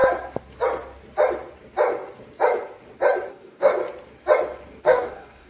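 A dog barking over and over at an even pace, about ten barks a little under two a second.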